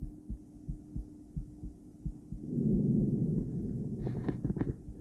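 A woman's heartbeat heard through a stethoscope: regular low thumps. About two and a half seconds in, a loud breath rushes over the chest piece, followed by a run of sharp crackling clicks.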